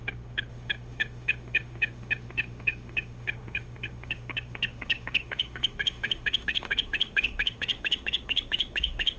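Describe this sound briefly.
Osprey calling.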